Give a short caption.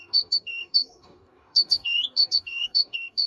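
Great tit singing: strings of repeated high two-note "tea-cher" phrases, alternating with bursts of rapid down-slurred notes, in phrases broken by short pauses.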